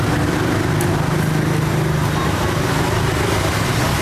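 Steady road traffic noise with vehicle engines running past, a low engine hum briefly strongest a little over a second in.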